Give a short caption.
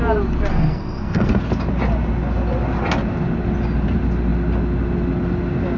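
H6 subway train moving out of a station and into the tunnel.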